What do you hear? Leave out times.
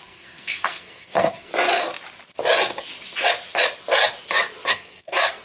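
Knife chopping fresh coriander on a cutting board.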